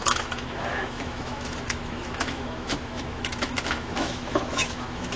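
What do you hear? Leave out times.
Kitchen knife cutting up a red snow crab on a plastic cutting board: irregular sharp clicks and taps of the blade against the board and shell. A steady low hum runs underneath.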